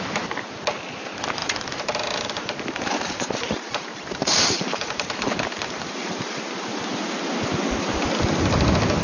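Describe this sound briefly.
Wind blowing steadily, with frost crackling in many small, rapid clicks.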